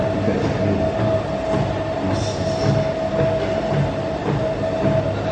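A steady mechanical rumble with a constant thin whine running under it, unchanging in level.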